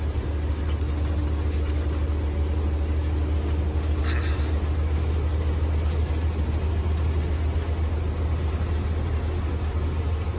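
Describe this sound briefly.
Cab interior of a Volvo VNL truck on the road, its Volvo D13 inline-six diesel running steadily under way with a deep drone and road noise.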